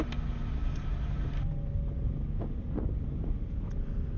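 Wind buffeting the microphone, a steady low rumble, with one sharp click just after the start and a few fainter knocks later on.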